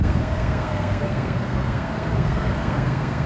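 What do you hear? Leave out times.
Chongqing rubber-tyred straddle monorail train pulling into an elevated station, its rumble passing close by and easing as it slows.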